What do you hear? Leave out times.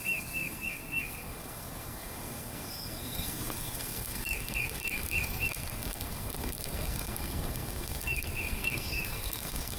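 Woodland ambience: birds calling over a steady background rush, with a short rapid trill repeated several times and scattered higher chirps.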